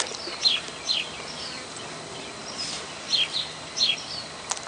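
A small bird chirping: short, high notes that fall in pitch, often two in quick succession, repeated every second or so. A couple of sharp clicks come near the end.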